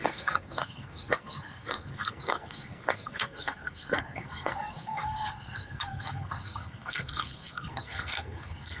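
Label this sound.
rooster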